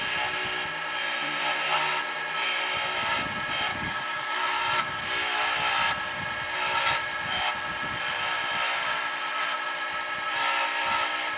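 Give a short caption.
Wood lathe running with a steady hum while a flat chisel held on the tool rest scrapes into the spinning wooden handle blank, cutting decorative grooves.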